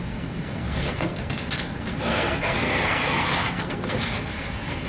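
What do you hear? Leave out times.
Fine drawing pen scratching faintly on paper in short strokes.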